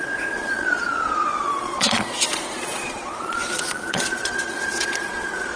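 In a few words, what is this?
sewing machine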